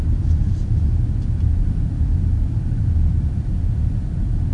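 Low, steady rumble of a BMW X5 xDrive50i rolling slowly along the road, heard from inside the cabin.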